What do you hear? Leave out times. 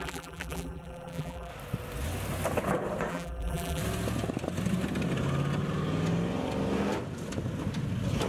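Armored four-wheel-drive Suburban driving fast over dirt on shot-out run-flat tires.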